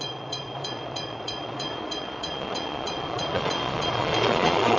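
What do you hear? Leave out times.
Level-crossing warning bell ringing steadily in quick, evenly spaced strikes while a VR double-deck passenger train approaches.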